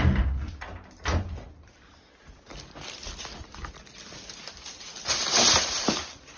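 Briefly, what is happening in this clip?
Irregular handling noises and knocks.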